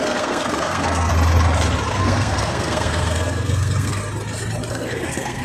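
Engine of a Yutong ZK6890HGQ city bus (Yuchai YC4G200-50) pulling away from a stop. Its low engine note swells and is loudest about one and a half seconds in, then drops off as the bus moves away.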